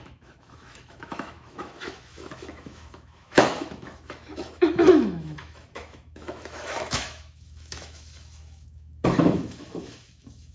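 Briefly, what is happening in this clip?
A small cardboard box being opened and unpacked: scattered rustling and scraping of cardboard and plastic wrap, broken by several sharp knocks and clicks.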